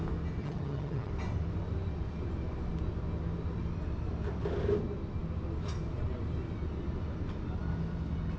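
Steady low hum and rumble of a busy gym's background noise, with a few faint knocks and clanks scattered through it and one louder thud about four and a half seconds in.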